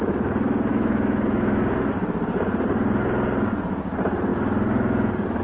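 Yamaha Grizzly 700 ATV's single-cylinder engine idling steadily, warming up just after a cold start.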